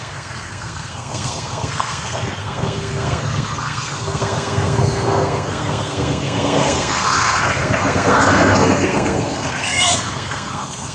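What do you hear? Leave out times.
Outdoor ambience with birds.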